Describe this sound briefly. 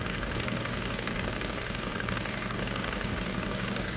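Polikarpov Po-2 biplane's five-cylinder Shvetsov M-11 radial engine running steadily in cruise, heard from the open cockpit together with the rush of the slipstream.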